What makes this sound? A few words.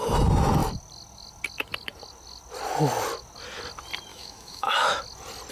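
insects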